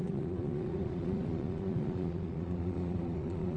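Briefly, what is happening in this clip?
Airbus A320's IAE V2500 turbofan engines running at low taxi thrust, heard inside the cabin over the wing: a steady drone with a constant whine and low rumble.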